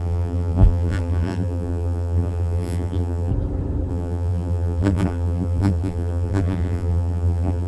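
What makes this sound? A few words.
car engine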